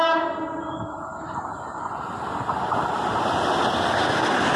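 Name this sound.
train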